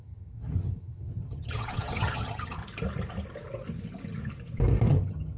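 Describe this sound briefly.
Kitchen tap running into a glass bowl of sticky rice in a stainless steel sink while hands swish and rinse the rice.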